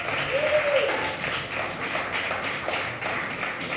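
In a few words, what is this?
audience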